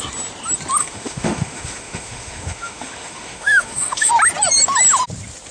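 A litter of golden retriever puppies whimpering and yipping. A few faint high whines come first, then many overlapping high-pitched whimpers about three and a half seconds in, which stop abruptly near the end.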